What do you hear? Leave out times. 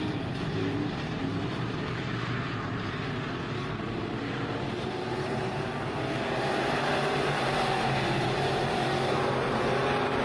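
Several dirt-track modified race cars' engines at racing speed, revving up and down as they go through the turns and down the straights.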